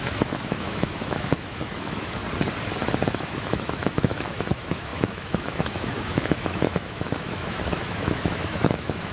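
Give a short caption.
Steady rain falling, with many sharp hits of individual drops scattered through it.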